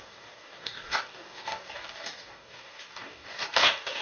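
Small cardboard box being opened by hand: scattered rubbing and scraping of the card and its end flap, with a couple of light clicks about a second in and the loudest scrape near the end.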